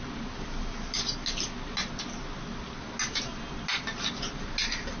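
Steel spoon clinking against a stainless steel bowl and plate as curry is spooned out: several short clinks, the loudest a little before four seconds in.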